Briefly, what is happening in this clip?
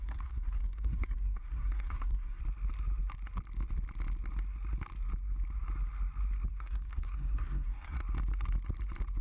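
Mountain bike riding a rough dirt trail, heard from an on-board camera: a heavy, steady rumble of wind and ground vibration on the microphone, with frequent small knocks and rattles as the bike runs over rocks and roots.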